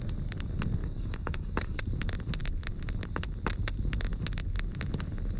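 Crickets chirring in one unbroken high-pitched trill over a campfire crackling with irregular sharp pops.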